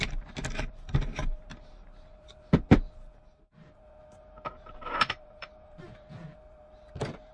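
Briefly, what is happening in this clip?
Irregular metal clinks, knocks and taps as parts of a restored Astra pillar drill's cast-iron head are handled and fitted by hand, with an adjustable spanner worked on the spindle nut.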